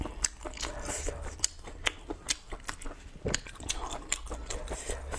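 Close-up mouth sounds of someone chewing a ring-shaped sausage: irregular wet smacks and sharp clicks, a few a second.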